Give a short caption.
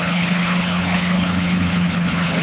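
Corsair fighter's propeller engine running at takeoff power through its takeoff run.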